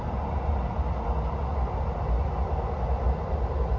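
Steady low rumble of a train running at speed, heard from inside a stainless-steel passenger coach as it passes through a tunnel.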